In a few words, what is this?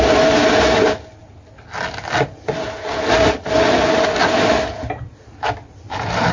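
drum carder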